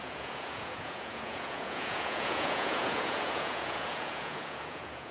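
Sea surf: a wave breaking and washing up the sand, swelling to its loudest about two and a half seconds in and then easing off.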